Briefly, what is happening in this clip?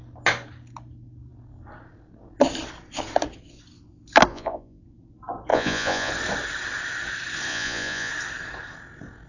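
Several sharp knocks and clatters of kitchenware being handled.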